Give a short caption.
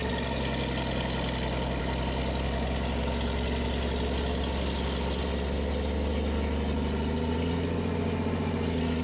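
Komatsu D60-E crawler bulldozer's diesel engine running steadily as the machine pushes dirt with its blade.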